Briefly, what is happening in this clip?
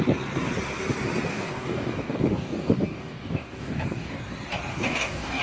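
Tata Hitachi crawler excavator working: its diesel engine running under load with hydraulic whine, and frequent knocks and scrapes as the bucket digs and drops earth.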